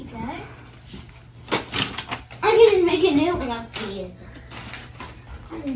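A young child's high-pitched voice vocalizing for about a second midway, with a few sharp knocks and clicks of toys around it.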